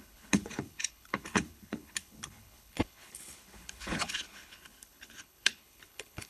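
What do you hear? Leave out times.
A black plastic TV speaker box being handled and worked loose from the TV's sheet-metal back chassis: scattered knocks, clicks and scrapes of plastic on metal.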